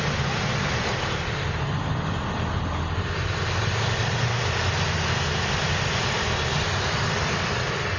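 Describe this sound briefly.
Steady road and traffic noise of a ride through city streets, a continuous low rumble of engines and tyres with hiss on top.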